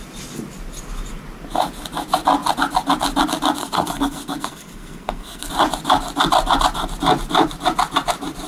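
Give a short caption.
Wooden stylus scratching the black coating off a scratch-art page in quick back-and-forth strokes.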